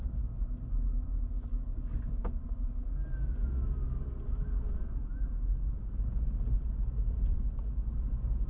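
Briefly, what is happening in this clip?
Car driving, its engine and tyres making a steady low rumble, with a few faint creaks and ticks.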